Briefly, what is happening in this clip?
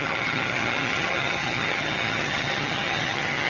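HO-scale model trains running: a steady mechanical hum with faint whining tones.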